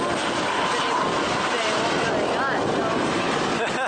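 Helicopter flying overhead, its steady engine and rotor noise mixed with the voices of a nearby crowd.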